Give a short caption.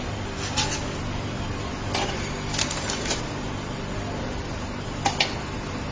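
Scattered light clicks and scrapes of a metal spoon scraping cream off Oreo biscuits and knocking against a plastic bowl, with biscuit halves handled over a plastic chopper jar, over a low steady hum.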